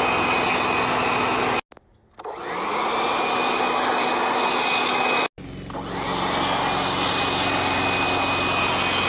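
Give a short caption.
Electric handheld leaf blower switched on, its motor winding up to a steady whine.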